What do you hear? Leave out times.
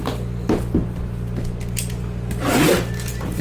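Plastic shrink wrap and a cardboard trading-card box being handled and unwrapped.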